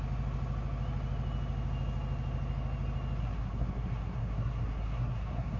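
An engine running steadily: a low rumble with a fast, even throb and no change in level. No separate firework bangs stand out.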